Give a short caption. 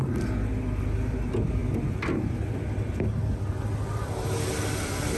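A Chevrolet 350 V8 idling steadily, quiet, not loud.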